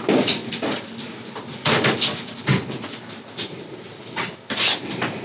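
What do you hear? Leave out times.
A handful of short knocks and clatters in a small room.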